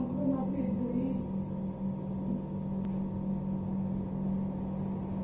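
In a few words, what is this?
hum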